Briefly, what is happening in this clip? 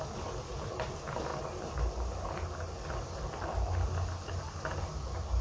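Coconut-milk broth simmering in a wok.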